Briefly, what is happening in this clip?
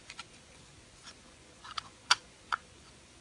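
Pieces of a six-piece star puzzle clicking and knocking against each other as they are handled and slid together. The light taps come in scattered clusters.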